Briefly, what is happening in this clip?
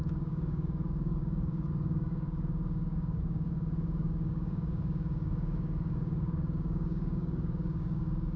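A 1999 BMW 316i E46's four-cylinder petrol engine, heard from inside the cabin at highway speed along with road and wind noise.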